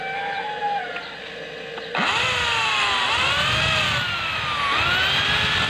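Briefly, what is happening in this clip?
Electric hand drill boring into steel angle iron with a twist bit: the motor whine rises and falls in pitch as the trigger is worked.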